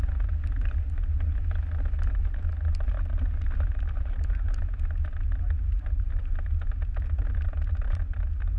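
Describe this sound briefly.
Jeep driving along a gravel mountain road: a steady low rumble of wind and road noise, with scattered small ticks of gravel.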